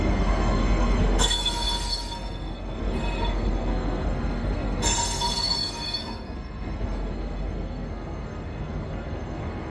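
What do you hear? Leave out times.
Train hauled by diesel locomotives A66 and N464 rolling slowly along a platform: a low steady diesel rumble.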